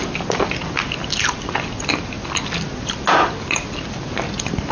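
Soft, quiet chewing of a mouthful of cheesecake, with small wet mouth and lip clicks, and one louder short mouth sound about three seconds in.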